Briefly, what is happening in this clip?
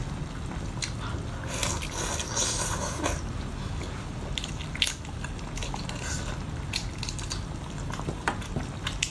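Close-miked eating sounds: a cooked tiger prawn's shell crackling and clicking as it is bitten and peeled apart by hand, with chewing.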